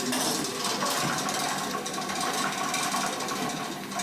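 Hand-cranked chrome pasta machine rolling a sheet of pasta dough, its gears clicking steadily as the crank turns.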